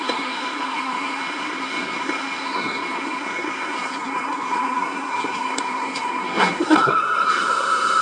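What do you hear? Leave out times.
Olmec OP800 dye-sublimation photo printer printing: three long stretches of steady motor whine while the paper is driven through.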